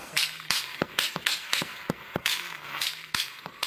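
Metal cartridges on an ammunition belt clicking and clinking as it is handled: a run of sharp, irregular clicks, several a second, some in quick pairs.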